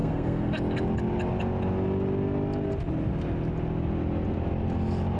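The 2009 Maserati GranTurismo S's 4.7-litre Ferrari-derived V8, heard from inside the cabin, pulling up through the revs under acceleration. About two and a half seconds in, the F1 single-clutch gearbox shifts: the engine note breaks and drops, then climbs again in the next gear.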